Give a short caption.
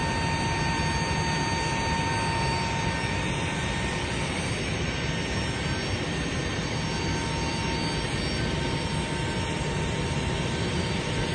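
Steady jet and engine noise on an airport ramp, with a faint steady whine and a low hum.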